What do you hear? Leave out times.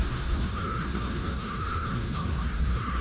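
Birds calling in clusters of short falling calls over a steady high hiss of insects.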